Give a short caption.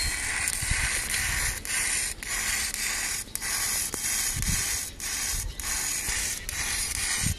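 Electric arc welding on a steel rail: a steady crackling hiss from the welding arc as weld metal is laid to build up a damaged rail edge.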